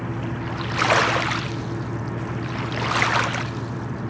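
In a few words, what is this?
waves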